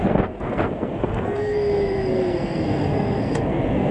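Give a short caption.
Storm waves breaking over the sea wall and surging across the promenade, a continuous loud roar of water, with wind buffeting the microphone.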